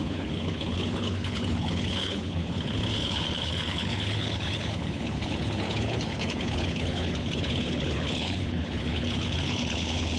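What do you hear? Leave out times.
A car engine idling steadily close by, a low even hum, with people talking around it.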